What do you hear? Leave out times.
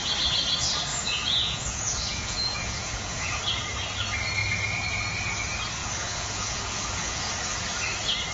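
Several small birds chirping and trilling in scattered calls.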